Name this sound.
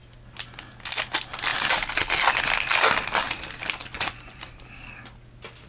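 card pack wrapper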